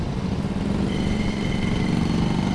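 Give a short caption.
A small motorcycle engine running nearby, rising and falling in pitch as it rides about.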